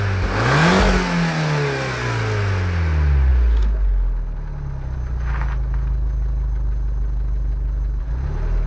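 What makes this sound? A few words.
car exhaust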